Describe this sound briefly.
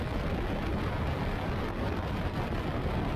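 Yamaha R1 inline-four motorbike engine in a Phoenix R1 kit car running hard on track, heard from the open cockpit under heavy wind noise.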